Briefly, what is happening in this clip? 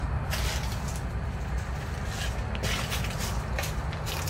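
Scattered footsteps and small knocks from people walking about in the dark, over a low steady hum.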